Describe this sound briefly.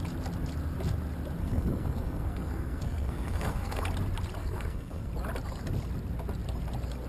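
Water splashing and lapping against a single-scull rowing shell as it is turned with the oars, in irregular small splashes, over a steady rumble of wind on the microphone.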